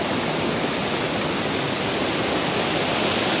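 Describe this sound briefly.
Steady rush of water from a rocky mountain stream and a small cascade, with water running down a hollowed-log wooden flume.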